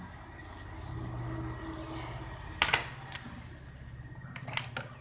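A felt-tip marker scratching around a bangle on a stiff buckram sheet, then a few sharp clinks about three and five seconds in as the bangle is lifted and set down, over a steady low hum.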